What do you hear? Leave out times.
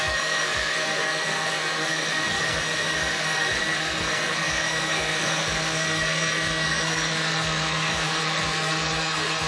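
Oster countertop blender running on ice and frozen strawberries.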